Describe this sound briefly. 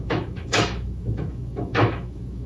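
Hand ratchet clicking in short bursts on its back-strokes as bolts on a windshield pillar are worked.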